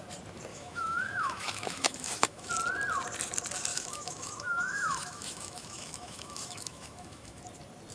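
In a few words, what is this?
bird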